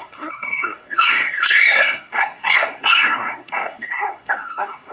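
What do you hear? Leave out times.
A litter of three-week-old Standard Schnauzer puppies vocalizing: many short, high whimpers and yips that glide up and down in pitch.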